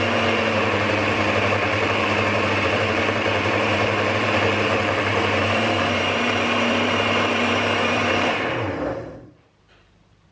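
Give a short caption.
Vacuum blender's motor running steadily at high speed, blending mango, spinach, lime and water into a thick green smoothie.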